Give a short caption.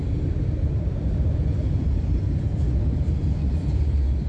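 CSX freight train's cars (covered hoppers, autoracks and tank cars) rolling past on steel wheels and rails: a steady, loud, deep rumble.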